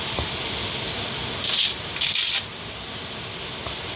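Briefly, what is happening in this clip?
Automatic car wash water jets spraying the car's windshield and body, heard from inside the car: a steady spattering hiss.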